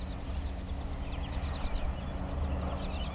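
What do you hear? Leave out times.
Birds chirping in short, repeated trills, a nature-sound bed over a steady low hum.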